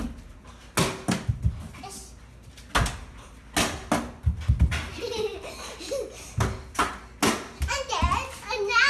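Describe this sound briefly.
A plastic bottle tossed and landing on a hardwood floor, giving a dozen or so sharp knocks and clatters spread through, with a young child's voice between them.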